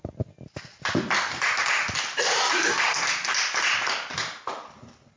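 A small group of people applauding by hand-clapping. It starts with a few scattered claps, becomes full applause about half a second in, and dies away near the end.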